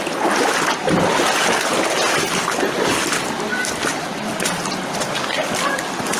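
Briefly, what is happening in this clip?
Shoes splashing and crunching through a shallow, pebbly stream, irregular steps over the steady sound of running water.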